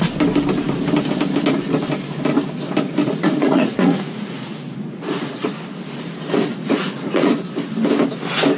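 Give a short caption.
Irregular clicks and clunks from a portable propane heater with a propane cylinder attached as it is gripped, its control worked and the unit lifted and set down.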